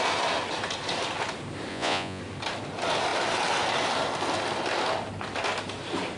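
Tower of plastic toy bricks sliding and scraping across a wooden floor in several pushes, with a couple of short knocks about two seconds in.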